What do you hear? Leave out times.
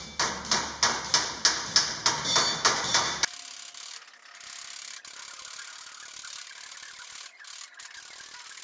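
Body hammer striking a steel panel against a hand-held dolly.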